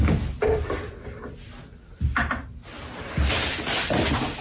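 Merch and packaging being handled: a few knocks and clunks as things are set down, then about a second and a half of rustling packaging near the end.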